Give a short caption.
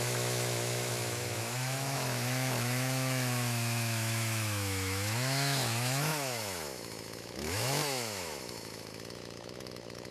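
Poulan Pro PP4218AVX two-stroke chainsaw revving up from idle and cutting through a log at full throttle, its pitch dipping and recovering again and again as the badly worn, dull chain struggles in the wood, though the engine itself runs well.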